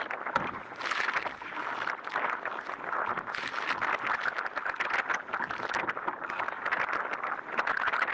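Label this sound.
wind and water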